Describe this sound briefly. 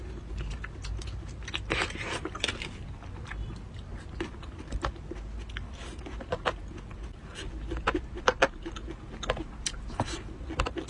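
Close-miked eating sounds: a steady run of sharp, clicky crunches and chews.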